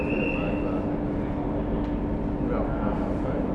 Platform, Utrecht, Niederlande - utrecht main station platform 2019
Walk to the platform from the station hall. The international train is delayed, several anouncements, other trains.
Recorded with DR-44WL.
Utrecht, Netherlands, 10 April 2019, ~17:00